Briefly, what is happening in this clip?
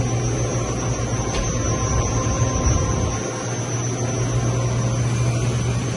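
A steady low hum with a thin, faint high-pitched whine above it.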